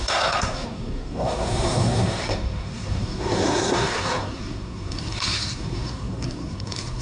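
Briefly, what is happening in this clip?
A small paper baking sachet being crinkled and torn open.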